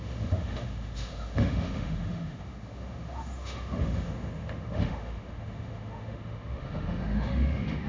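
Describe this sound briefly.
WhiteGMC Amrep Octo automated side loader garbage truck running, its diesel engine rumbling steadily as the arm lifts and tips a recycling cart into the hopper. Three sharp clanks.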